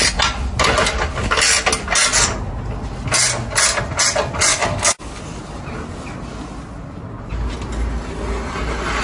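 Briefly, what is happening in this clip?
A ratchet wrench clicking as it works the clamp bolt of a manual sheet-metal brake, mixed with metallic clanks and knocks from the brake's clamping bar and the galvanized steel sheet. The clicks come in quick runs through the first two-thirds.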